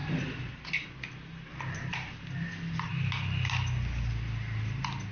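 A spatula scraping thick ground chutney out of a stainless steel mixer-grinder jar, with scattered light clinks and taps against the metal, over a low hum.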